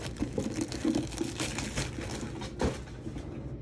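Plastic wrapping crinkling and tearing as it is pulled off a lunch box tin, with many small crackles. There is one sharper click a little before three seconds in, and the rustle fades over the last second.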